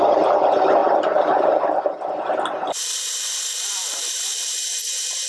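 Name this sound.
drill press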